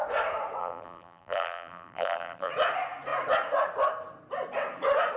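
Kennelled shelter dogs barking. The barking dips briefly about a second in, then comes back as a rapid run of sharp barks, nearly three a second.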